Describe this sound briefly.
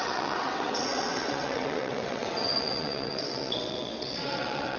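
Reverberant sports-hall ambience during a badminton match: a steady murmur of background noise.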